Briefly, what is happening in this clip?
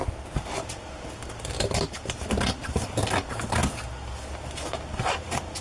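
Scissors snipping loose cloth off the edge of an old clothbound book cover, mixed with the rustle and knock of the cover being handled: irregular clicks and short scrapes.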